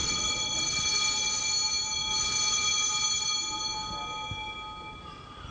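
Altar bell ringing with a set of clear, steady high tones that slowly die away about four and a half seconds in. It marks the elevation of the chalice at the consecration of the Mass.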